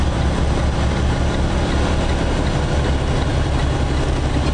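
Truck's engine and road noise heard inside the cab while driving on the highway: a steady low rumble with no change in pace.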